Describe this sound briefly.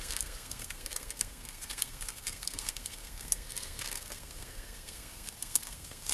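Paper wrapping crinkling and rustling in irregular small clicks as a piece of banana bread is handled, over a low steady hum.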